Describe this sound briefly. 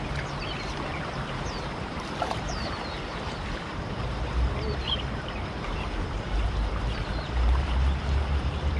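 Riverside ambience: a steady hiss with a low rumble that comes and goes, and scattered short bird chirps.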